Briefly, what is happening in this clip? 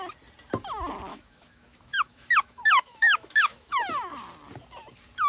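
Pekingese puppies whimpering and yipping: many short high-pitched cries, each sliding down in pitch, come in quick runs.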